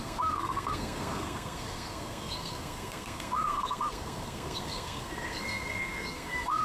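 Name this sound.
dove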